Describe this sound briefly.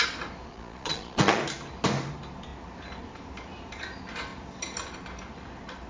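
Hand tools on the metal hardware of a garage door torsion spring assembly: scattered metal clicks, clinks and knocks as a wrench and socket work the bracket bolts, over a steady low hum.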